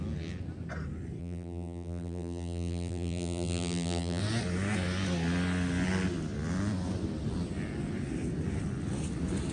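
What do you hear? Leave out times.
MX2-class motocross bike engines revving up and down as the bikes race around the track.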